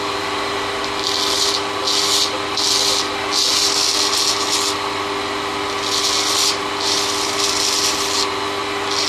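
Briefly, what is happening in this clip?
Straight razor scraping stubble through shaving lather in short strokes, a dry rasp with each pass, coming in quick runs with brief pauses between them.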